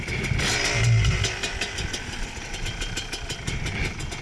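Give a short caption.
Trail motorbike engine running at low revs as the bike rolls slowly along a gravel track, heard close from the handlebars.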